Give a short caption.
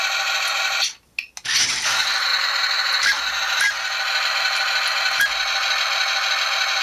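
Toy RC rock crawler's electric drive motors and plastic gearboxes whining.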